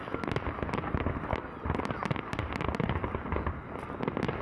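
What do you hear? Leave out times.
Aerial firework shells bursting in a rapid, unbroken barrage of bangs and crackles.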